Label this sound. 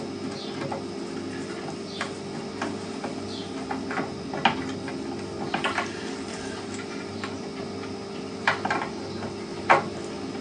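screwdriver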